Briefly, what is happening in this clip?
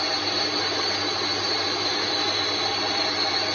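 Small benchtop metal lathe running at a steady speed, its chuck spinning.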